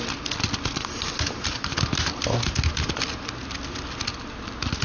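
Typing on a computer keyboard: quick, irregular key clicks that thin out for about a second around three and a half seconds in, then pick up again near the end.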